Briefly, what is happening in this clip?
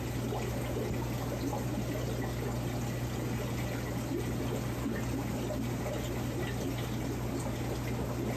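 Aquarium water circulating: a steady trickling and bubbling of moving water over a constant low pump hum.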